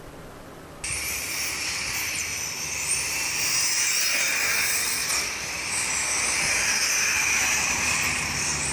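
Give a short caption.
1/10-scale electric RC touring cars driving laps on a track: a high motor whine that rises and falls in pitch.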